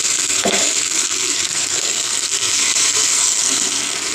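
Uttapam batter sizzling steadily in hot ghee in a kadai, with one sharp clink of a metal utensil just over half a second in.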